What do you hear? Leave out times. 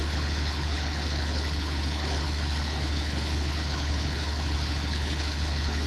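Diesel-hauled passenger train standing at the platform with its engine idling: a steady low hum that does not change.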